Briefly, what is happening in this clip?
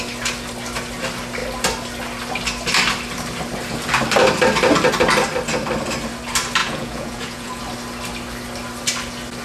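Hands fastening metal bolts, washers and nuts through a plastic tank lid: scattered small clicks and knocks of metal on plastic.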